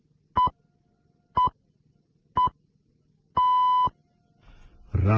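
Radio time signal pips: short beeps of one steady pitch, one each second, ending in a longer beep about three and a half seconds in that marks the hour at the start of the news bulletin. A newsreader's voice begins near the end.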